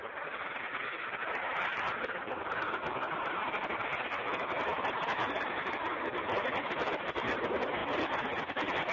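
Harrier jump jet's Rolls-Royce Pegasus turbofan: loud, steady jet noise that swells over the first two seconds and then holds, crackling throughout.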